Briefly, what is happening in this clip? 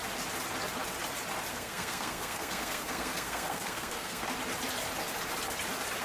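Steady rain falling, with a constant hiss and many separate drops ticking, in a binaural recording.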